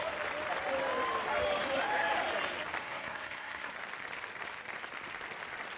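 Studio audience applauding, dying down over the last few seconds, with a few faint voices over the clapping in the first couple of seconds.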